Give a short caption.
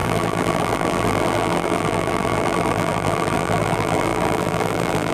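Interior sound of an Alexander Dennis Enviro400 double-decker bus on the move: a steady engine and drivetrain drone with a high whine that falls away as the bus slows.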